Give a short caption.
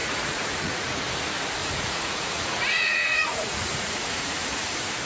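Waterfall rushing steadily.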